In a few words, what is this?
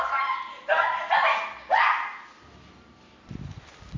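yelps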